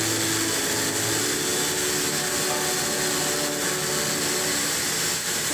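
Blown-film extrusion line running: a loud, steady rush of machine and blower noise with a low steady hum beneath it.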